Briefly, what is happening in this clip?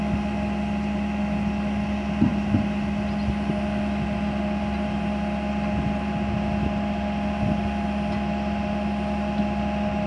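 Komatsu PC160LC hydraulic excavator's diesel engine running steadily under load with a steady low hum while the boom lowers a concrete pipe into a trench.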